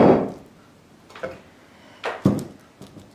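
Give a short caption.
A few knocks of objects being handled and set down on a wooden tabletop.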